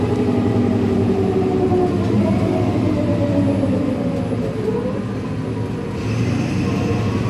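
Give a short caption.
Inside a MAN NL283 city bus on the move: the ZF automatic gearbox whines over the diesel engine's running.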